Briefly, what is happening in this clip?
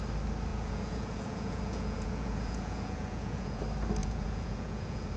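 A ship's engine running with a steady low rumble.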